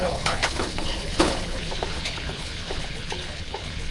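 Kofte kebab skewers sizzling on a grill, with a few sharp clinks and knocks of metal skewers and pans.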